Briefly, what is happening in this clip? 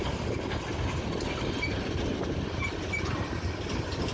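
Kobelco long-reach excavator's diesel engine running steadily as the machine works.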